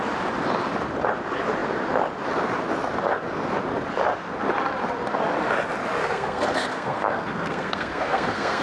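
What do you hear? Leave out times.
Ice hockey practice on an indoor rink: a steady rushing noise of skating and rink air, broken by a dozen or so sharp clacks of sticks and pucks on the ice and boards.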